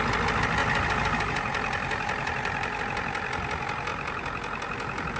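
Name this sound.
diesel engine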